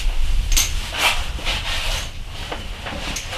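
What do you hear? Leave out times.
Irregular metallic clicks and clinks of hand tools, a 10mm socket being worked on the bolts of an engine's upper timing cover.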